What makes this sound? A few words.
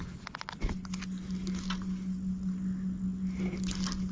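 motor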